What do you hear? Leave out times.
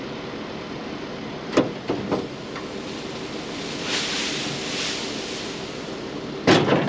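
Tractor and self-loading forage wagon unloading chopped grass onto a silage heap: a steady engine and machinery drone.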